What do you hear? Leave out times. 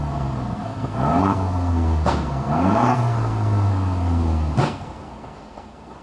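Geely Monjaro's 2.0-litre turbo four-cylinder engine revved in about four throttle blips through its modified valved sports exhaust, the pitch rising and falling with each blip.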